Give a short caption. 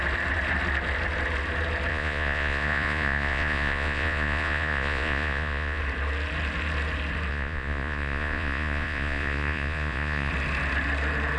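Racing hydroplane's engine running hard at speed, with water spray rushing past the hull.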